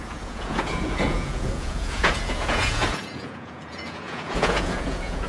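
Racks of porcelain toilets toppling and smashing: a continuous rumbling clatter with several loud crashes of breaking ceramic. It breaks off for about a second midway, then resumes.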